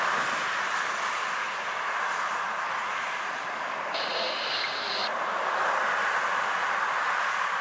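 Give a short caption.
Road traffic passing close by: school buses and cars driving past.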